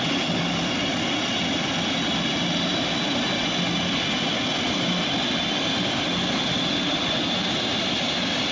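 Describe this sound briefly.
Antonov An-22 Antei's Kuznetsov NK-12 turboprop engines running during engine start, turning their contra-rotating propellers. A loud, steady roar with a high turbine whine that slowly rises in pitch.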